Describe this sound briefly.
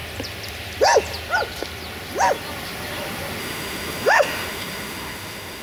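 A dog barking: a quick double bark.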